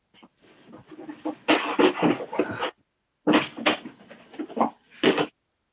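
A woman's voice vocalizing into a handheld microphone in three drawn-out bursts, the longest near the middle, with the sound cutting out almost completely between them.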